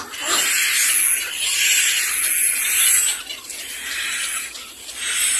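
Little black cormorant chicks in the nest giving raspy, hissing calls. The hiss runs for a couple of seconds, fades, and starts again near the end.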